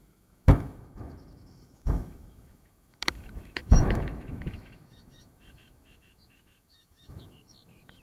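A series of distant explosions: five sharp bangs, each trailing off, the loudest about half a second in and about four seconds in, the last and weakest near eight seconds. Birds chirp in the quieter stretch after them.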